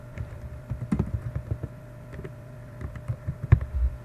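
Computer keyboard typing: a quick run of keystrokes about a second in, then a few more near the end, the sharpest just before it ends. A steady low hum runs underneath.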